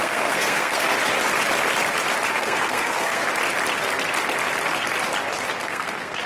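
Audience applauding: a dense patter of many hands clapping, dying down near the end.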